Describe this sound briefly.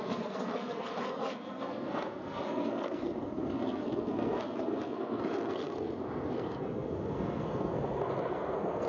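Dassault Mirage 2000's single SNECMA M53 turbofan jet engine heard in flight.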